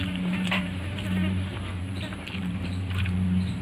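Close-up eating sounds: fingers squishing rice and fish curry, chewing and small wet mouth clicks and smacks, one sharper click about three-quarters of a second in. Under them runs a steady low hum.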